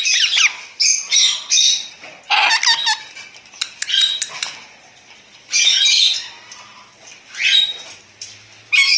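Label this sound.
parrot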